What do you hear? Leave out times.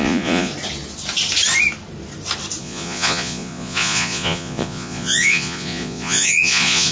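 Newborn kittens mewing faintly now and then, in short rising and falling cries, with small rustles and clicks as they squirm on cloth.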